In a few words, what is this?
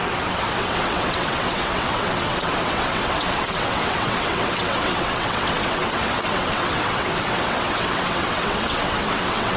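rain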